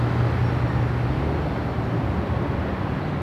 afternoon traffic at frankfurt city near the fair
soundmap d - social ambiences and topographic field recordings
Frankfurt, Germany